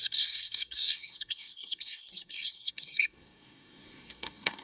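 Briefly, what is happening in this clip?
Wooden wounded-bird predator call (HB Calls reference 91, long-range), sounded by sucking air through it while rasping the throat: a rapid run of high-pitched, wavering squeals imitating a bird in distress, a fox lure.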